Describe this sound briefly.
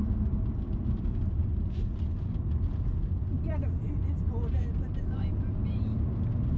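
Inside-cabin sound of a BMW 330d Touring's three-litre straight-six turbodiesel driven hard on a circuit: a steady heavy rumble of engine and tyres.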